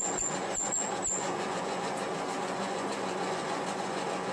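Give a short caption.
Metal lathe running steadily while a 1-inch reamer is fed into the bore of the spinning workpiece: a steady hum of motor and gearing.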